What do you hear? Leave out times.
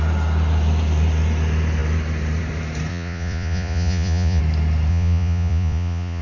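Komatsu D20 small crawler bulldozer's diesel engine running steadily under load while it pushes dirt, with short bursts of clicking and clanking now and then.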